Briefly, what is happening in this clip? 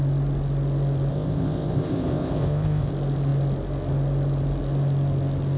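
Rigid inflatable boat's motor running steadily at cruising speed with a constant low hum, water rushing and hissing along the hull beneath it.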